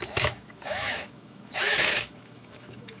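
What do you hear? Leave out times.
Cordless drill-driver running in a few short bursts, driving self-tapping case screws into a plastic multimeter case. Before the bursts there are scattered small clicks and taps of the case and screws being handled.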